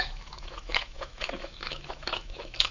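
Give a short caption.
Close-miked eating: chewing and crunching of rice in broth, with a metal spoon clinking and scraping against a glass bowl.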